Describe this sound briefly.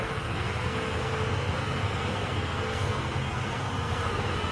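International DT466 diesel engine running steadily, a low even note, while the truck's National Crane is worked, with a faint whining tone that wavers in pitch as the boom moves.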